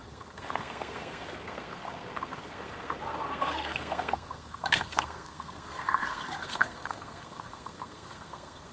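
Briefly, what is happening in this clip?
Shallow creek trickling, with bouts of louder gurgling as a plastic water bottle is dipped and filled in it, and a few sharp knocks as the bottle is handled.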